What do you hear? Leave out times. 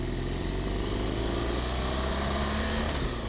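BMW R 1200 GS Adventure's boxer twin engine pulling away and accelerating in the low gears.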